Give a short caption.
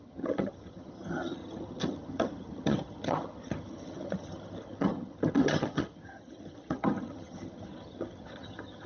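Irregular clicks and knocks of hard plastic engine-bay parts being unclipped and handled.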